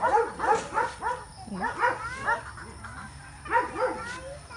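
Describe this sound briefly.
Farm animals calling: a fast run of short, repeated calls.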